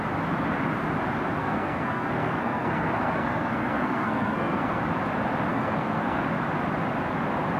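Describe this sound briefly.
Steady distant drone of aircraft: a faint low hum over an even outdoor rush of noise.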